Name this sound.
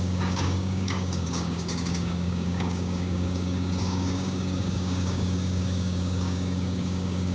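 diesel engine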